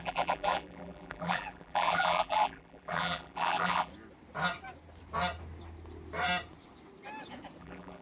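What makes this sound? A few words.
goose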